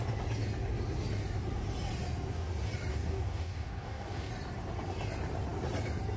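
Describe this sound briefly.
Fast intermodal freight train of double-stack container well cars and trailer flatcars passing close by: steel wheels running on the rails with a steady heavy noise, a faint ringing, and regular clicks as wheels cross rail joints.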